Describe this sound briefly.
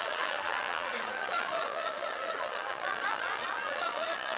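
Studio audience laughing loudly and at length, many voices together, interrupting a comedy line on a live radio broadcast.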